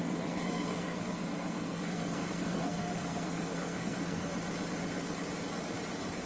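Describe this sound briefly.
Loud, steady din of a packed concert hall as picked up by a phone's microphone: crowd and sound-system noise smeared together into a dense hiss-like wash with no clear tune or beat, starting abruptly at the cut.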